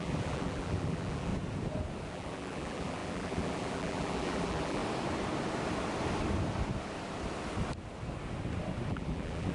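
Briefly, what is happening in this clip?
Typhoon-force wind blowing through palm trees and buffeting the microphone.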